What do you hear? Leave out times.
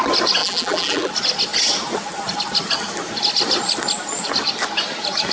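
White-cheeked starling nestlings begging from a tree-hole nest.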